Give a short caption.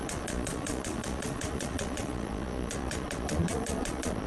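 Miniature mesh sieve being tapped by fingers to sift flour into a small steel bowl.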